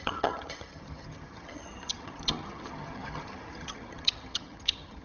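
Close mouth sounds of someone tasting a sip of a drink: lip smacks and tongue clicks, a string of sharp clicks at irregular intervals.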